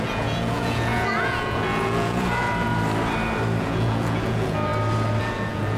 4pm Sunday afternoon, bells, people and traffic. (A little wind noise towards end)